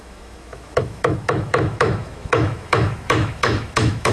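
Claw hammer driving a finishing nail into the mitered corner of a rough cedar fascia board: a quick run of hammer blows, about three or four a second, starting about a second in.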